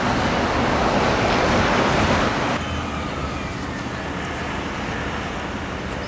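Road traffic noise, a steady rush with no clear tones, that drops sharply in level about two and a half seconds in and leaves a quieter background hum.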